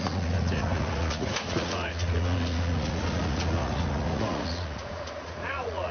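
Rock crawler buggy's engine running steadily under load as it climbs a vertical rock ledge, dropping off about four seconds in. Scattered sharp knocks are heard throughout.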